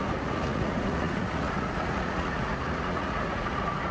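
Fire engine's diesel engine idling steadily, a constant low rumble; a thin steady whine joins in about halfway through.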